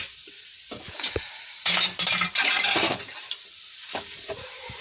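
A spoon stirring and scraping roasted moong dal halwa in a pan to work in freshly added ghee, with sizzling. The scrapes and clinks come thickest about two to three seconds in.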